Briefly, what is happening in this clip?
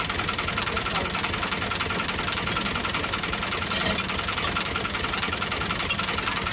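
Tractor diesel engine idling steadily, with a couple of brief metallic clinks as a heavy tow chain is handled and hooked onto the hitch.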